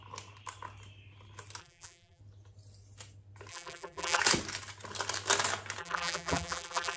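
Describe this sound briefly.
Clear plastic shrink-wrap crinkling and tearing as it is pulled off small cardboard product boxes, with the boxes being handled.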